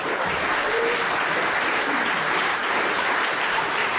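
Live audience applauding steadily, a dense clatter of many hands clapping.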